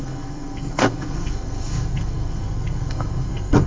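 Steady low hum inside a car's cabin while the car stands with its engine running. A sharp knock comes about a second in, and a louder, deeper thump comes near the end.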